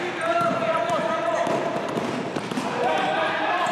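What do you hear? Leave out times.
Basketball game in a gymnasium: the ball bouncing on the hardwood court, sneakers squeaking, and several players' voices calling out over the play.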